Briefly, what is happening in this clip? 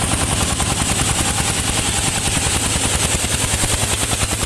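Stationary diesel engine running hard with a rapid, even chugging, belt-driving a coffee huller that is husking dried coffee cherries.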